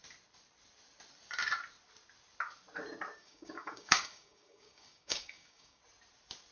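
Raw eggs being cracked on the rim of a glass bowl: a few sharp taps of shell on glass, the loudest about four seconds in, with soft crackling of shell being pulled apart in between.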